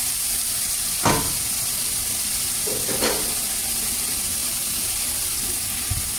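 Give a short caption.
Pan of kohlrabi cooking, sizzling steadily, with a few light clicks and taps against the pan.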